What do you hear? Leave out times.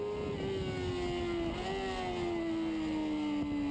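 Yamaha YZF-R6 inline-four engine heard on board at track speed.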